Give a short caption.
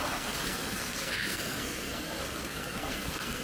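Mountain river rushing steadily.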